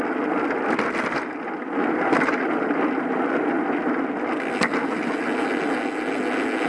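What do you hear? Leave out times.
Steady rushing wind and road noise on a GoPro riding along on a moving bicycle.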